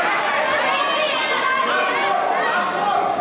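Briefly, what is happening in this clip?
Many voices talking at once, a steady overlapping chatter of a crowd echoing in a large sports hall.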